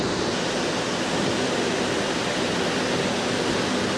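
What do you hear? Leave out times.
Steady, loud whooshing hum of spinning-mill machinery, with Zinser simplex roving frames running.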